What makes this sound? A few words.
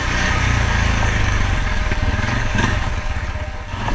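ATV engine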